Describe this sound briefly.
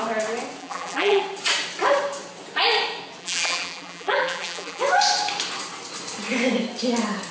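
A dog barking in short bursts.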